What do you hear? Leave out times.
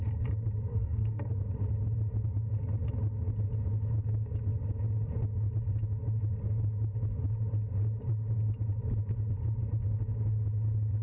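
Loud, steady low rumble of a bicycle rolling over paving stones, picked up through the handlebar mount of a GoPro Hero 2 camera as ride vibration and wind noise.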